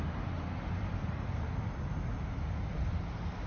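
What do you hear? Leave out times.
Steady road traffic noise with a low rumble.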